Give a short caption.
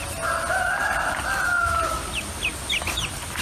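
Ducklings peeping, many short high chirps coming in clusters.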